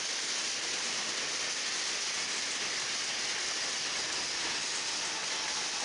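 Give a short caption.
Modern stainless-steel R142 subway train running past on an elevated track at close range: a steady, loud rush of wheel and car noise with an electric whine that falls slowly in pitch.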